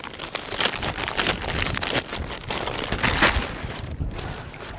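Shallow sea water splashing and dripping as a gill net is hauled up and handled by hand, with an uneven crackle of small splashes.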